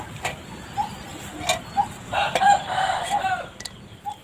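A rooster crowing once, about halfway through, with short brief clucks before and after and a few light clicks.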